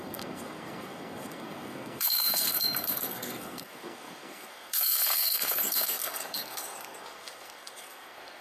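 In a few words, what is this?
disc golf basket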